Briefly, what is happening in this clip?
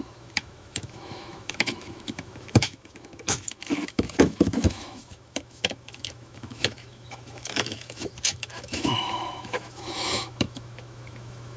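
Screwdriver prying at the snap-fit plastic casing of a Dyson vacuum battery pack.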